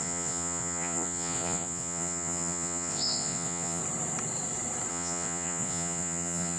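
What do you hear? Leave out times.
Insects droning in a steady, high-pitched chorus.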